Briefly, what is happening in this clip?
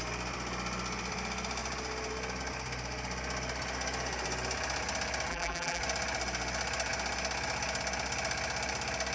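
Case 1845C skid steer loader's diesel engine running steadily while the machine drives and works its bucket.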